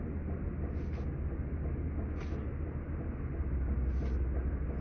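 Steady low outdoor rumble, with a few light clicks as small stones are gathered off the lawn, about one, two and four seconds in.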